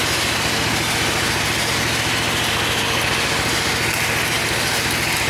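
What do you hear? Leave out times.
A small engine running steadily at constant speed, a low even drone over a haze of water noise.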